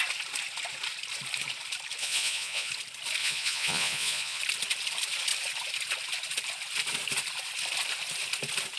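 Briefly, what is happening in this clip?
A crowd of live fish thrashing in shallow water inside a net as hands grab at them: a dense, continuous patter of splashes and slaps.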